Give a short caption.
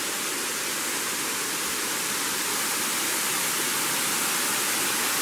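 Trahlyta Falls, a tiered cascade spilling over rock ledges, rushing steadily.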